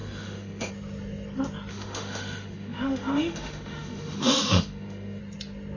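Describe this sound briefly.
Spoon and measuring cup clinking and scraping while heaped spoonfuls of brown sugar are scooped and tipped into a cooking pot.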